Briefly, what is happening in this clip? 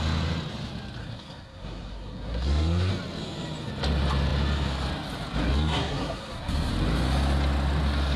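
Farm tractor's diesel engine running steadily under load while pulling a two-furrow plough through the soil.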